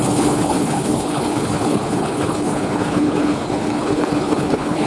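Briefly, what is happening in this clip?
Jet engines of a McDonnell Douglas MD-11F freighter running on its takeoff roll.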